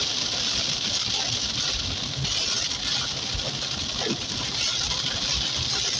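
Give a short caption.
Heavy rain pattering on the car's roof and windshield, heard from inside the car, a dense hiss with many small irregular taps.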